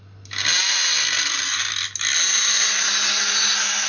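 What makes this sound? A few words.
rotary tool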